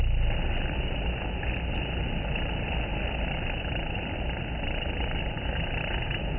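Steady droning buzz of many honey bees around a wooden hive entrance, with a low rumble in the first half-second.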